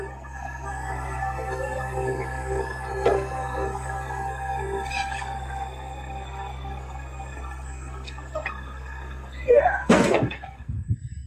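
Compact tractor engine running steadily while its front loader works, with a steady whine over it and a few knocks. Near the end a loud squeal rises in pitch.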